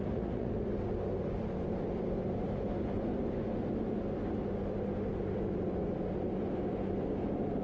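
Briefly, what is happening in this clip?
A vehicle engine running steadily while driving, its hum rising and falling gently as speed changes, under a constant rumble of tyres on a dirt road.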